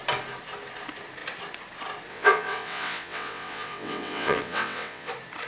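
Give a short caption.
A cat playing on a wooden cat tree: scattered knocks and light clatter as it bats at a dangling toy.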